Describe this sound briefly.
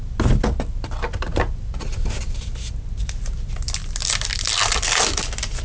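Foil wrapper of a baseball card pack being torn open.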